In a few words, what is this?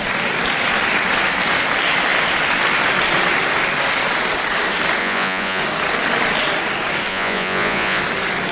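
applause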